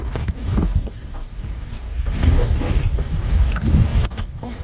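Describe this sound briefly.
Low rumble and sloshing inside a sailboat's bow under way, with scattered knocks and rustling as towels are stuffed into a crack in the hull that is taking on water.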